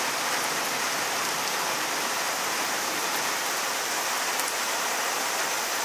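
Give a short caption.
Torrential rain falling steadily, an even, unbroken hiss.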